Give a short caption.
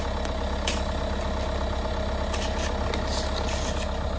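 Diesel SUV engine idling steadily, warming up after a cold start in freezing weather.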